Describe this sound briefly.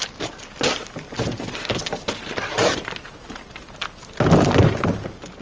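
Stiff molded floor liners being handled and taken out of their cardboard packaging: irregular knocks, scrapes and cardboard rustling.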